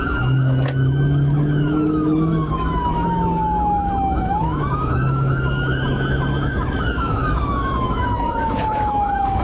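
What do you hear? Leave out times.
Police sirens in a pursuit.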